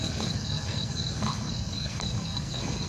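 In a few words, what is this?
insect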